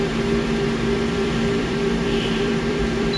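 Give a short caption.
Multifunction colour photocopier's touchscreen giving short, high beeps, about seven in all, two of them close together, as its menu keys are tapped.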